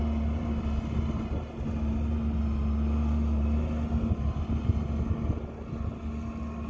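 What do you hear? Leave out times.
Heavy diesel machinery, wheeled excavators loading a dump truck, running with a steady low drone.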